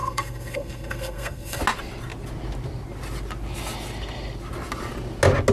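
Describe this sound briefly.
Sharp clicks and light clatter of a floppy drive's metal case and plastic mounting rails being handled and slid into a computer's drive bay.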